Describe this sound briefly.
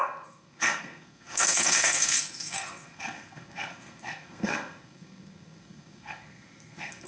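Dogs barking in separate bursts with quiet gaps between.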